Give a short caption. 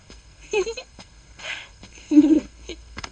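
A person's wordless wailing and whimpering cries.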